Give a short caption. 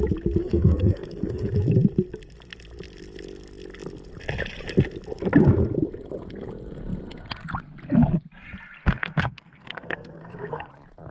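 Underwater sound at a camera housing.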